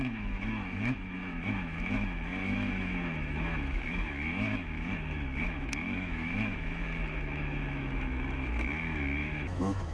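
Off-road motorcycle engine running at low speed on a trail, its note wavering up and down with the throttle. A steady high whine rides over it and stops about nine and a half seconds in, and the engine briefly revs up and drops back near the end.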